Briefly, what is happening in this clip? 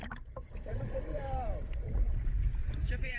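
Pool water sloshing and splashing against a waterproof camera held at the surface, giving a heavy low rumble.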